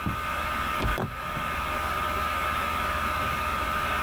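Steady electrical hum with a constant high whine running underneath, broken by a short click about a quarter second in and a brief louder sound about a second in.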